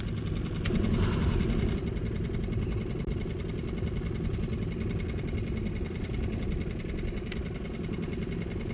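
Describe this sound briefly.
Small boat's outboard motor idling steadily.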